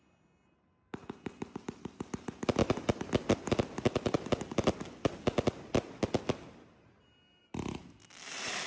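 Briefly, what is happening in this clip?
A 341-shot consumer fireworks cake firing in rapid volleys: dense strings of launch pops and sharp reports with crackle.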